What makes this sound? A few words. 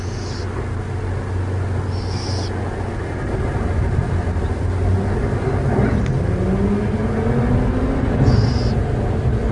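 traffic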